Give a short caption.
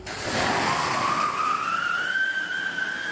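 Sivaraj Mega Siren whistling anar (fountain firework) going off.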